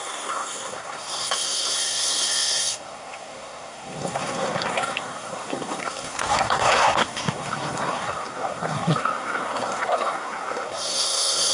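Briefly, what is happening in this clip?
Scuba diver breathing through a regulator underwater: a softer hiss on each inhale.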